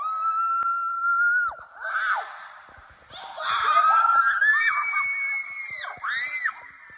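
Girls screaming and laughing while riding down an enclosed waterslide tube: several long, high-pitched screams in a row, with shorter yelps between them.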